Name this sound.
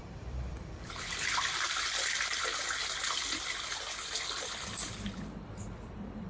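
bath spout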